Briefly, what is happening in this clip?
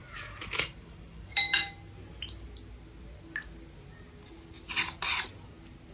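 Slate cubes being cleaned: faint, short scratchy strokes in irregular bursts.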